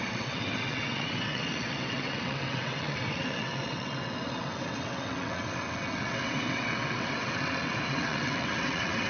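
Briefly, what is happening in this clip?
Two Amtrak GE P42DC diesel locomotives and their passenger cars rolling slowly past, the engines running with a steady low drone.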